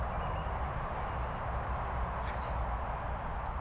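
Steady outdoor background noise: a low, unsteady rumble under an even hiss, with no distinct events standing out.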